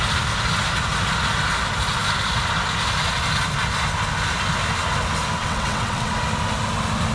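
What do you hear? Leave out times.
The engine of heavy farm machinery runs steadily under load with a dense, even noise.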